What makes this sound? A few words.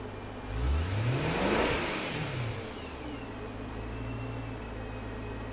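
car engine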